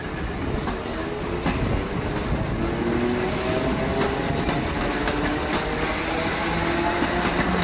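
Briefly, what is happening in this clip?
Third-rail electric multiple unit accelerating, its nose-suspended traction motors giving a whine that climbs steadily in pitch and grows louder. Wheels click over the rail joints.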